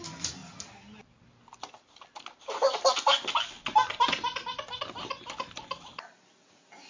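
A toddler laughing hard in rapid, breathy bursts, starting about two and a half seconds in and stopping abruptly about three and a half seconds later.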